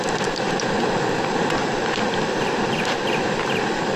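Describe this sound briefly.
Samosas shallow-frying in hot oil in a pan: a steady sizzle with scattered small pops and crackles.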